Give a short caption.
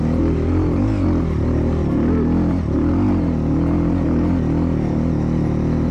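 Dirt bike engine running hard on a climb, its revs rising and falling again and again as the rider works the throttle, heard from on the bike.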